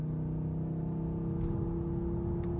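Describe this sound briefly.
Straight-piped 6.2 L V8 exhaust of a 6th-gen Camaro SS, heard from inside the car while driving.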